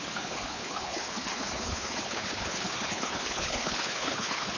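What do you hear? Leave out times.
Rocky stream rushing and cascading over boulders and small waterfalls.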